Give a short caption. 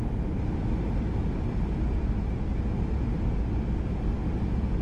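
Steady rushing flight-deck noise of a Boeing 737-800 in flight on approach, heaviest in the low end, with a faint steady high tone running through it.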